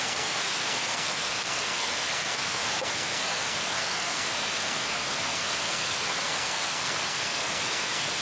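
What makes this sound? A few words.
stream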